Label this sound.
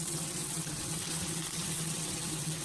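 frying onions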